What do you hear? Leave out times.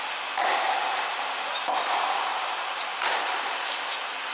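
Tennis rally on an indoor hard court.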